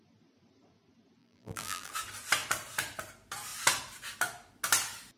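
Metal dough scraper scraping and tapping on a wooden board as it gathers up a ball of pizza dough. A quick series of sharp scrapes and knocks starts about one and a half seconds in and stops shortly before the end, after a near-silent start.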